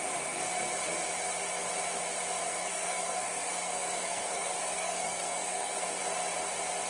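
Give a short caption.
Small EMCO CNC lathe running with a steady whir from its turning spindle and drives.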